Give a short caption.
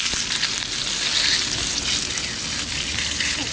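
Oil sizzling steadily in a frying pan as whole egg-stuffed tomatoes fry, with light scrapes and taps of a metal spatula against the pan as they are turned.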